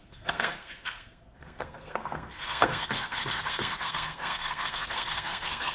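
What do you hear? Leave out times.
A stiff plastic scrubbing brush scrubbing the plastic housings of an old impact driver in soapy water, in fast back-and-forth strokes.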